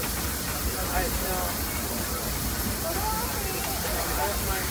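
Steady low rumble of an open-sided passenger train car rolling along the track, with faint voices of people talking over it.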